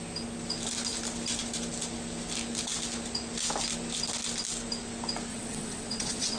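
Kitten playing on a laminate floor: irregular light taps, clicks and skitters of small paws and claws, and a small toy ball being batted about, in scattered flurries.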